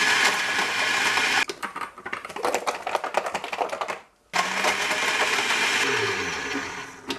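Countertop jug blender crushing frozen fruit. The motor runs steadily, then gives way about one and a half seconds in to rattling and knocking as the jug is shaken. It starts up again and slows down and fades near the end.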